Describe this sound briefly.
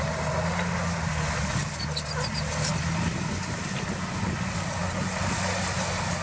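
Heavy diesel engine of earthmoving machinery running steadily, its pitch lifting briefly a few times.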